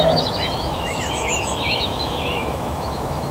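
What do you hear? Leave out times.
Small birds chirping and singing throughout.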